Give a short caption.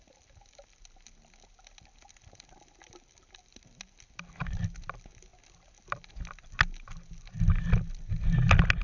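Underwater sound heard through a camera's waterproof housing: scattered faint clicks and a gurgling murmur of water.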